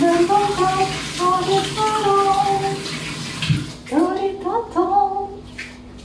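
Kitchen tap running into a stainless-steel sink as tomatoes are rinsed under it, with a woman humming a tune over the water. The water shuts off with a low knock a little under four seconds in, and the humming carries on.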